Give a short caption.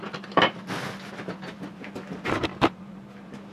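Light knocks and clatter of wooden strips and a wooden bar being handled and set into a steel glue-up clamping frame, with gloved hands rustling.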